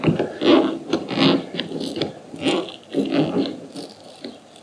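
Rubber seal around a fuel tank strainer being pried and peeled loose by hand: a run of short, irregular scraping and rubbing noises, stopping about three and a half seconds in.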